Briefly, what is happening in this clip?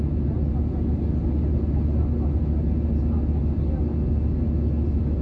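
Steady cabin noise inside an Airbus A320neo airliner: an even, deep rumble of engines and airflow with a few constant hum tones. Faint murmur of passenger voices in the background.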